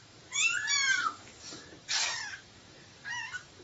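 Young kittens mewing faintly: three high-pitched mews, a longer one about half a second in, then shorter ones about two and three seconds in.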